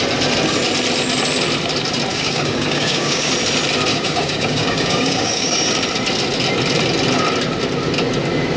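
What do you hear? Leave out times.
CNC lathe running and turning a metal shaft: steady spindle and cutting noise with a few steady tones.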